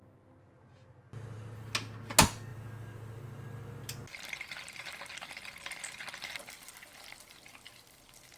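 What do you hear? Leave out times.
Butter sizzling and crackling in a stainless saucepan while being stirred with a wooden spoon, being cooked down to brown butter.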